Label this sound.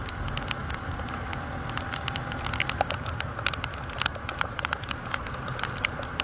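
rain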